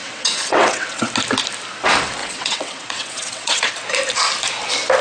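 Wooden chopsticks mixing jjajang noodles and their thick black-bean sauce in a ceramic bowl: wet, sticky stirring sounds with irregular clicks and taps of the chopsticks against the bowl.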